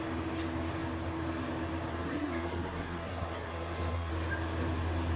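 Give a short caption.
Schindler 3300 AP machine-room-less elevator car travelling up several floors.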